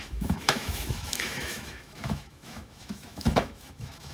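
A cardboard sneaker shoebox being handled and taken out of a cardboard shipping box: several light knocks and scrapes of cardboard.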